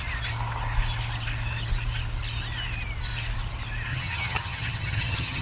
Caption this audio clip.
Soundscapes > Nature
Morning ambience with starlings 11/15/2021
Morning ambience on a farm with starlings
field-recordings, birds, morning, starlings, country, farmlife